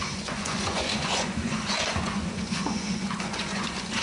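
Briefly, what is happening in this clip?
Maps and papers being handled: faint, scattered rustles and soft clicks.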